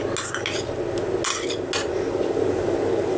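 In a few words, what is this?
spoon and bowl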